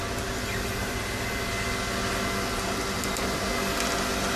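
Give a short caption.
Steady machinery hum from a motor yacht's engine room, with several fixed tones in it, growing slightly louder as the microphone goes down into the space. A few faint clicks and a soft knock come through over it.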